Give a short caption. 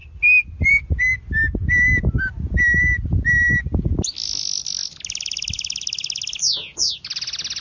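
Pet birds singing.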